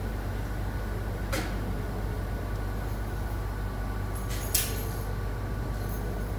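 Stock exhaust of a 2002 Audi S8 (D2) 4.2-litre V8 idling steadily, a low, even rumble through its 2.25-inch H-pipe, resonator and muffler. Two light clicks come about one and a half and four and a half seconds in.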